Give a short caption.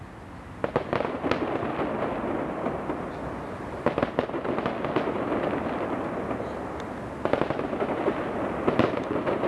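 A distant aerial fireworks display.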